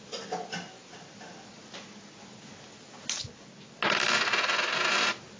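A quarter drops onto a wooden table and rattles for about a second and a half with a high metallic ring before it settles and stops suddenly. A single sharp click comes about a second before the drop.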